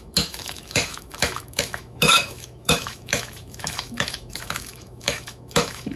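A metal spoon clinks and scrapes against a ceramic plate as it stirs a thick, creamy shrimp mixture: a run of irregular sharp clicks, about one or two a second, with a longer scrape about two seconds in.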